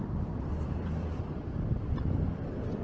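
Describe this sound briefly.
Outdoor city street ambience.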